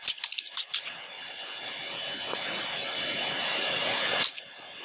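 Three quick computer keyboard keystrokes, then a steady background hiss with a faint high whine that slowly grows louder. One sharp key click about four and a half seconds in is the loudest sound.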